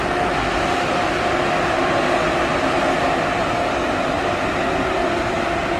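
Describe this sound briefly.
Train running: a steady rumble with a faint steady hum through it.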